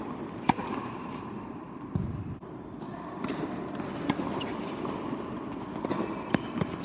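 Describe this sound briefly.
Tennis rallies on an indoor hard court.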